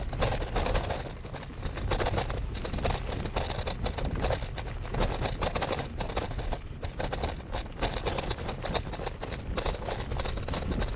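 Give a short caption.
Wind buffeting the microphone while riding a bicycle, a loud, steady low rumble broken by frequent short knocks and rattles from the bike over the ground.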